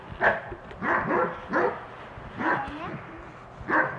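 A dog barking in about five short, separate barks spread over a few seconds, while two dogs play-wrestle.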